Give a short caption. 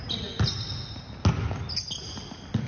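Basketball bouncing repeatedly on a hardwood gym floor during play, echoing in a large hall, with players' voices calling out over it.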